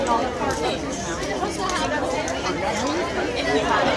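Indistinct chatter of several people talking over one another, with no single clear voice.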